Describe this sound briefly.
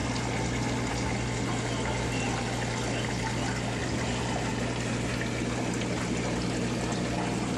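Aquarium filter running: steady splashing and trickling of water with a constant low hum from its pump motor.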